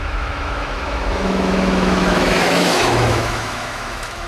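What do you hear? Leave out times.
A road vehicle passes close by.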